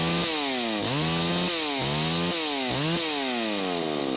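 Old two-stroke chainsaw running and being revved. The throttle is blipped about five times, and each time the engine speed rises sharply and then falls away.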